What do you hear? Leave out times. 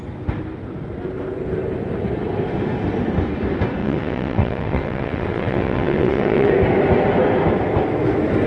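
Toshiba electric multiple unit pulling out of a station.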